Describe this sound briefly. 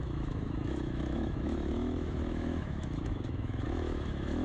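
Enduro dirt bike engine ridden along a rough trail, its revs rising and falling again and again as the throttle is worked, with occasional clattering.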